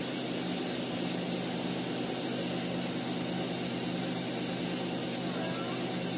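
Cotton candy machine running steadily as sugar floss is spun and wound onto a stick: a constant motor hum with a hiss over it.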